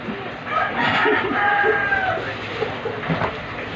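A rooster crows once, faintly, starting just under a second in and holding a steady pitch for about a second and a half. A few light knocks follow.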